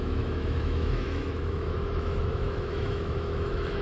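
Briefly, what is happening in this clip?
Yamaha Neo automatic scooter's single-cylinder engine on the move.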